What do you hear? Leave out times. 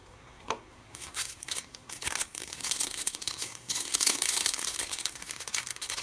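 Phone-case packaging being handled: light taps and clicks from the cardboard box.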